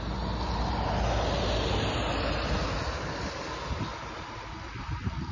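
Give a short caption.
Riese & Müller Load 75 cargo bike riding over snow: tyres rumbling and crunching over trodden snow.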